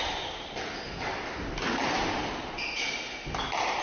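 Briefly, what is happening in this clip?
Irregular sharp knocks of a squash ball and racket, some with a short ringing ping, echoing in a walled squash court.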